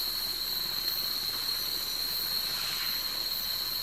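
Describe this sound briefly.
Steady chorus of night insects, crickets, a continuous high-pitched trill over a faint hiss.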